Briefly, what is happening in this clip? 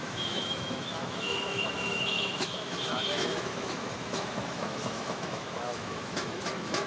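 Busy street ambience: background voices and passing traffic, with short car horn toots now and then.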